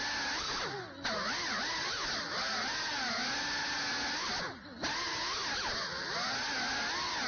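Brushless motors and ducted propellers of a GEPRC Cinelog 35 cinewhoop FPV drone whining, the pitch rising and falling constantly with the throttle. The sound drops away briefly twice, about a second in and again about five seconds in, as the throttle is cut.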